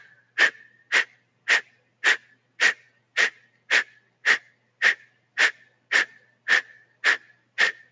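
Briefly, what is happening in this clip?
Kapalbhati breathing.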